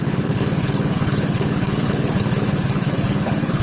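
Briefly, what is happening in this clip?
Small gasoline engine on a drift kart, running steadily.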